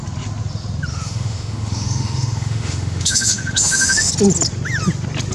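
Outdoor ambience with scattered bird chirps over a steady low hum. About three seconds in, a loud shrill high-pitched sound lasts about a second and a half, followed by a few short gliding calls.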